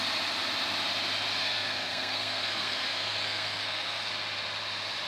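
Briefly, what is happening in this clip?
Diesel engine of a railway track-laying machine running steadily, with a constant low hum under a loud, even hiss.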